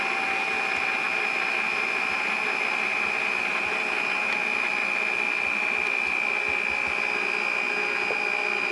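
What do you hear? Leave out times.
Electric kitchen mixer running steadily, beating cake batter as the dry ingredients are worked into the wet mix. Its motor whine sinks slightly in pitch over the stretch.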